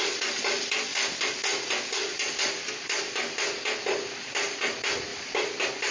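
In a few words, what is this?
pest repeller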